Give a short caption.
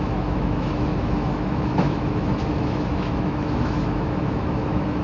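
Steady hum of an MRT station platform.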